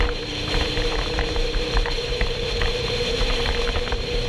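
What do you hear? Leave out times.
Motorcycle on the move, heard from the rider's own bike: engine running with a steady hum under a rush of wind on the microphone, the pitch gliding up and down a few times as speed changes.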